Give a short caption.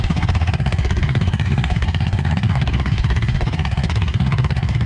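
Ursus C-330 tractor's two-cylinder diesel engine running steadily while working in the field.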